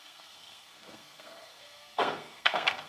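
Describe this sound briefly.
A spoon scraping and knocking against a kadhai as fried besan dumplings are lifted out of hot oil, in a series of separate strokes over a soft, steady sizzle.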